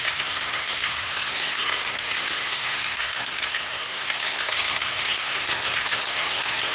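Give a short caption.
KATO N-scale model train, an EF65 electric locomotive model hauling 14-series coaches, running on the layout's track: a steady whirring with fine, rapid clicking of the wheels over the rails.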